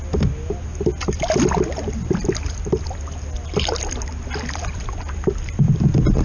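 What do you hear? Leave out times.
Kayak paddling: the double-bladed paddle dipping and splashing in the water stroke after stroke, with scattered clicks and knocks, over a low steady rumble.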